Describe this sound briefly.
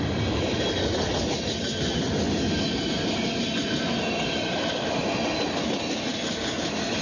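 Union Pacific diesel locomotive's multi-chime air horn sounding for the grade crossing.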